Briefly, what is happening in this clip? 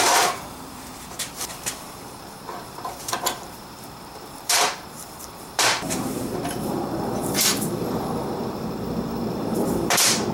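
Metal parts of an old Blackhawk hydraulic bottle jack's pump linkage being taken apart by hand with pliers: sharp clicks and knocks of steel on steel, about seven of them spread through.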